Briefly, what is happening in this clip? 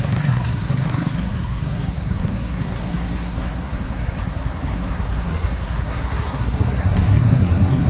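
Road traffic rumbling steadily.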